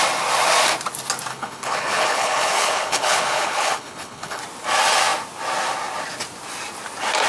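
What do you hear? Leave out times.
Handling noise from the phone as it is moved: irregular bursts of rubbing and rustling close to the microphone.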